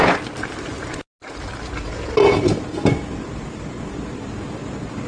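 Cookware clatter on a wok: a short rattle just after the start, then a glass pan lid set down on the wok with a loud clank a little past two seconds in and a lighter knock about half a second later, over a faint steady simmer.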